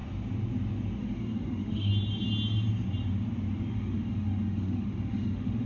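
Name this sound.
rumble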